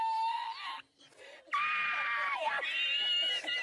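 A man's high-pitched, drawn-out laughter: long held squealing wails that break off about a second in, then resume and climb higher.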